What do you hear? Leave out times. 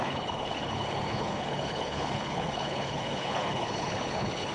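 Electric outboard motor pushing an inflatable boat along at steady speed.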